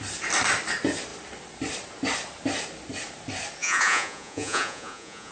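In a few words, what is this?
cat scratching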